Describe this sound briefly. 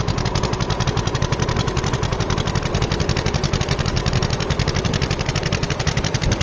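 Engine of a wooden river motorboat running steadily while the boat is under way.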